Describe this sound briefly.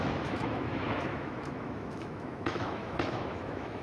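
Aerial fireworks bursting one after another: sharp bangs and clusters of quick pops.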